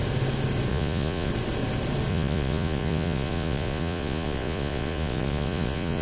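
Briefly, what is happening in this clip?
Automatic car wash running, heard from inside the car's closed cabin: a steady low hum with an even hiss over it.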